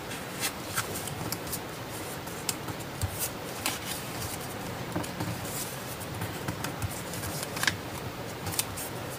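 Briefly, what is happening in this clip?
Origami paper being folded by hand: faint rustling and crinkling with scattered light ticks as fingers press the creases flat, and one sharper click late on.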